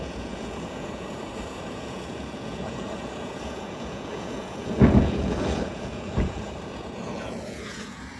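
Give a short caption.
Butane torch lighter's jet flame running with a steady rushing hiss while heating an aluminum bar to melt plumber's solder.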